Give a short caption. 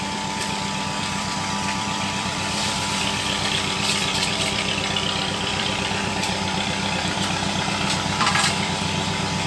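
A small engine running steadily, a hum of unchanging pitch, with a few faint clicks and knocks over it.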